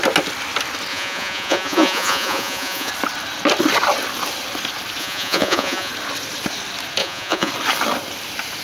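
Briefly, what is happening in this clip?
Raw pork leg pieces being stirred and turned with marinade in a stainless steel pot.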